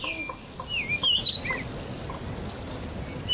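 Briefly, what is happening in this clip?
Wild forest birds chirping and whistling in short, scattered calls, several voices overlapping.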